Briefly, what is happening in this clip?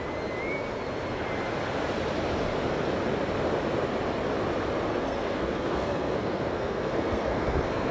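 Surf breaking on a sandy beach, a steady rushing wash of waves, with some wind on the microphone.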